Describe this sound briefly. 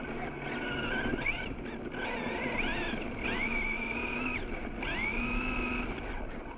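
Radio-controlled buggy driving fast over brick paving, heard from a camera mounted on its chassis: the motor and gears whine in pitches that rise and fall with the throttle, over a steady rumble from the chassis and tyres on the bricks.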